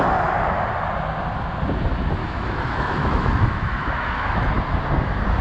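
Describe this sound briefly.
Wind buffeting the microphone over street traffic, with several cars passing one after another.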